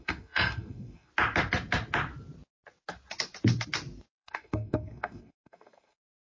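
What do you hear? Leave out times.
Hand-made Foley knocks and taps.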